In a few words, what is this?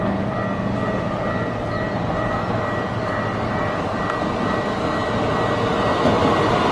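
train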